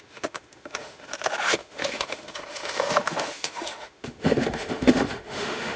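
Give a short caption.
Cardboard box being opened by hand: small scratches and taps as the packing tape is cut.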